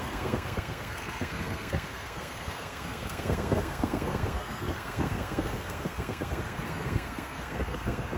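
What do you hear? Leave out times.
Wind rushing over the microphone of a camera moving with a group of road cyclists: a steady rushing noise with uneven low gusts.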